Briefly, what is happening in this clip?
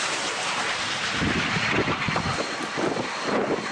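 Weapon blasts.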